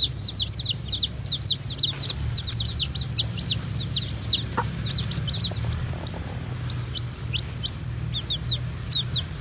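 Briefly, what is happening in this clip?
Baby chicks peeping.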